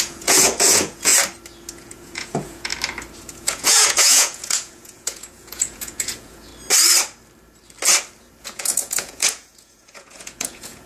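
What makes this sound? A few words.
power drill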